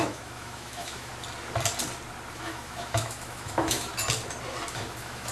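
Brass clock movement being set down by hand into its wooden case: a few scattered light knocks and clicks of metal against wood.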